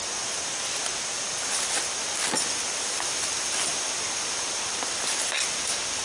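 Short crackling rustles of hands and gear being handled, with two sharper crackles about two and five seconds in, over a steady high hiss of insects in summer woods.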